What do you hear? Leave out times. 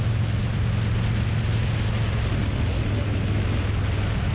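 Motorcycle engine running at a steady cruising speed, a constant low drone, with wind rushing over the microphone.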